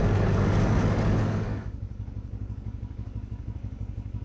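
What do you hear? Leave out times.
Snowmobile engine running at speed.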